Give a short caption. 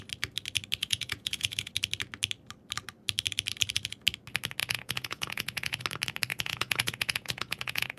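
Fast typing on mechanical keyboards, played one after another, with dense rapid key clacks.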